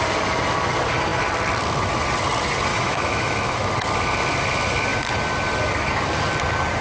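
Large quadcopter drone's electric motors and propellers humming steadily overhead as it flies forward, with a faint high whine joining about halfway through. A few short sharp clicks stand out in the middle of the hum.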